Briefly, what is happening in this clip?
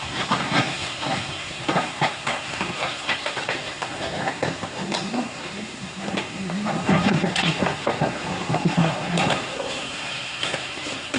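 Clear plastic jar and its screw lid being handled on a concrete slab: scattered light clicks and knocks.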